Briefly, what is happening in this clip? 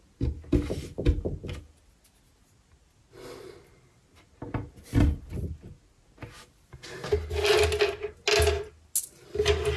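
Hands working on a white melamine cabinet panel with shelf-pin holes: irregular rubbing and scraping on the board with dull knocks, in short bursts.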